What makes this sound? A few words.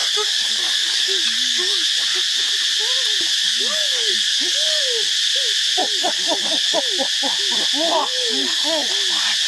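insects and frogs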